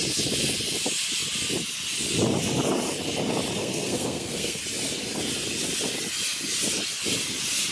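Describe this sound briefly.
Small Hunslet quarry saddle-tank steam locomotive Alice getting under way with its cylinder drain cocks open.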